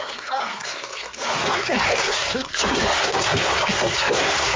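River water splashing and churning heavily, struck by bodies and a pole on a bamboo raft. It starts about one and a half seconds in and grows louder a little later.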